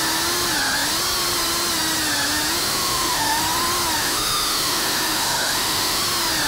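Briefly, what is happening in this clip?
FPV quadcopter's motors and propellers buzzing loud and close, heard from the drone's onboard camera; the pitch keeps rising and dipping as the throttle changes.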